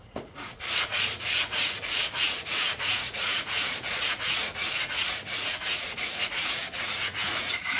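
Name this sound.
sandpaper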